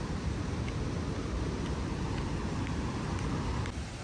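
Steady rushing roar of Victoria Falls, with a heavy low rumble of wind buffeting the microphone. A few light clicks come in the second half, and the noise drops a little near the end.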